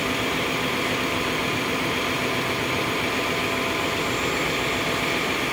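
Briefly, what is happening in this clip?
Steady machinery drone of a ship's engine room, running engines and pumps making a continuous loud hum with a few steady tones over it.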